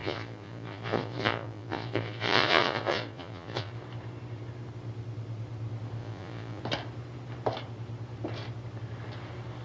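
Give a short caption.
A person moving about a small room: a scattering of short, soft knocks, scuffs and rustles, about ten in all.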